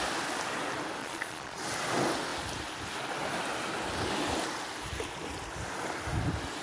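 Small lake waves washing up onto a sandy beach, the wash swelling and falling about every two seconds. Wind buffets the microphone in low gusts, most strongly in the second half.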